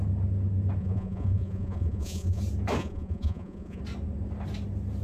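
A large container being fetched and handled: one sharp knock about two and a half seconds in, with a few lighter taps and a brief rustle, over a steady low hum.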